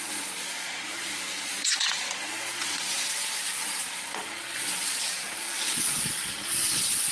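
A can of Yebisu beer pulled open about one and a half seconds in: a short, sharp crack and hiss from the pull-tab.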